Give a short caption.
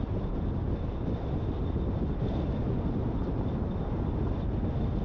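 Steady road and wind noise of a car driving, low and even throughout.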